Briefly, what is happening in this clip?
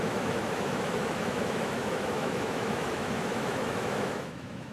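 Swollen, muddy river in flood, rushing steadily over rapids.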